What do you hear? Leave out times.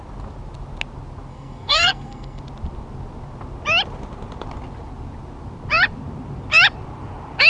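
Magpie giving six short calls with a wavering pitch.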